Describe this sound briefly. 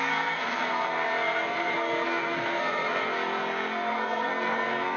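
A 1967 Ford F-100's 390 V8 launching from the drag-strip start line and pulling away at full throttle, its engine note climbing in pitch.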